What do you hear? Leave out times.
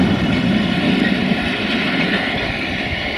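060-EA electric locomotive sounding its horn in two blasts.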